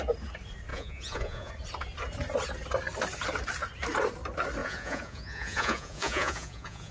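Elephants feeding from a bamboo bed: scattered crunches, rustles and knocks as their trunks pick up cucumbers and sugarcane and they eat, with one sharp crack about five and a half seconds in.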